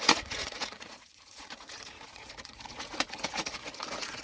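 Clear plastic bag crinkling and crackling as the chainsaw powerhead wrapped in it is handled and turned over. The crackles are irregular, with the sharpest one just after the start.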